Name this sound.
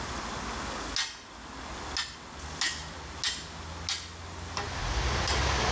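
hammer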